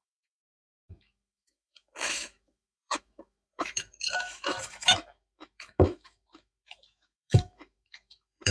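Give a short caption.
Close-miked eating sounds: chewing and crunching of food in irregular clusters of wet clicks, separated by short silences.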